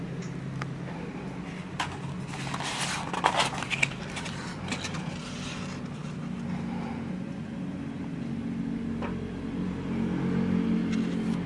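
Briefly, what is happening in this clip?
A cardboard food box being opened by hand.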